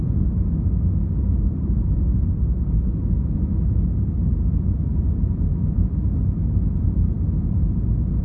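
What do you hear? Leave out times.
Airbus A320 jet engines at takeoff thrust, with the rumble of the takeoff roll, heard inside the cabin over the wing. It is a loud, steady, deep rumble with a faint steady whine above it.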